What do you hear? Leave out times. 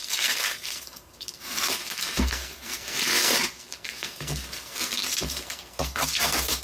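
Plastic bubble wrap and air-cushion packaging crinkling and rustling as it is handled and unwrapped, with packing tape being peeled off.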